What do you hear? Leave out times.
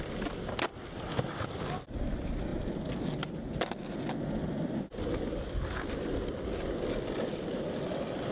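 Skateboard wheels rolling on concrete, with many sharp clacks of the tail popping and the board landing as one flatground trick follows another.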